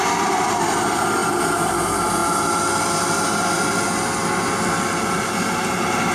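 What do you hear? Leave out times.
Neato robot vacuum running in spot-cleaning mode on carpet.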